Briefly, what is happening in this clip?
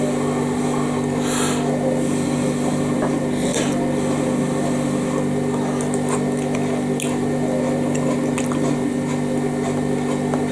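A freezer's steady electrical buzz, a hum of several tones held level throughout.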